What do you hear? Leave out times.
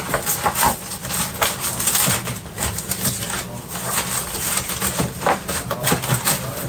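Hand rummaging through scraps of card and paper: faint, irregular rustles and light taps.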